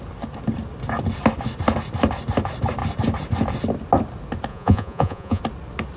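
Pen writing on paper: a run of short scratching strokes, with one sharp tap about four seconds in and a few lighter taps after.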